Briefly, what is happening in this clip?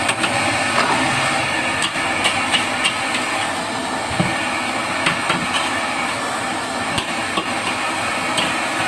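Metal spatula clanking and scraping against a wok while a big batch of kwetiau goreng is stir-fried, with sharp irregular knocks, often a few in quick succession, over a steady frying hiss.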